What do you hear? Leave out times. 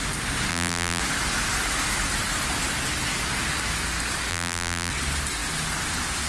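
Heavy rain pouring steadily onto the street and pavement, a dense even hiss, with cars swishing through the standing water now and then.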